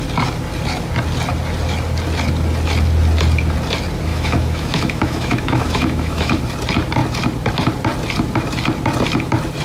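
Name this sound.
spoon stirring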